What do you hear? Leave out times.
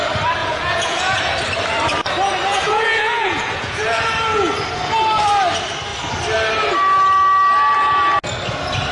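Live game sound in a large, echoing gym: basketballs dribbling on a hardwood court with players' and spectators' shouts, in several short clips cut together.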